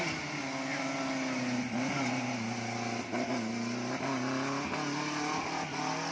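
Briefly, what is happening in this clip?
Off-road 4x4 engine revving hard under load while climbing a slippery mud track, its pitch rising and falling repeatedly as the throttle is worked.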